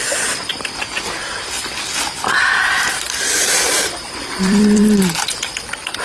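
Whole grilled fish being pulled apart by hand: small crackles and clicks of crisp charred skin and scales, with breathy noises and a short hummed "mm" about four and a half seconds in.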